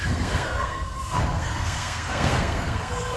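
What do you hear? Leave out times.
Dark ambient noise: a steady low rumble with short, scattered metallic squeals and screeches at many different pitches, not the band playing.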